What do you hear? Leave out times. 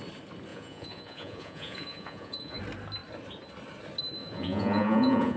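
A cow mooing.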